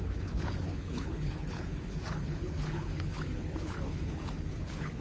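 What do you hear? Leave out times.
Footsteps on wet, slushy pavement, a steady run of soft knocks, over a low steady hum of street ambience. Indistinct voices of passers-by can be heard.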